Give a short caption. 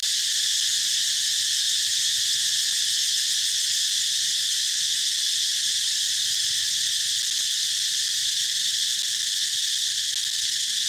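Steady, unbroken insect chorus, a high shrill hiss that holds at one level throughout.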